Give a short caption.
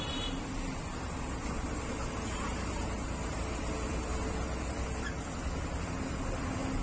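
Bus engine and road noise heard from inside the moving bus, a steady rumble.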